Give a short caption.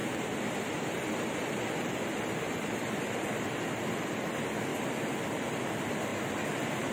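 Heavy tropical downpour: dense, steady rain falling on roofs and trees.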